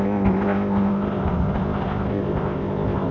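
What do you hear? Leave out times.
Two-stroke engine of a Superjet-powered mini jet boat running under way at a steady, even pitch.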